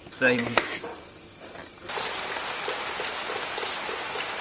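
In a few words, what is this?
rain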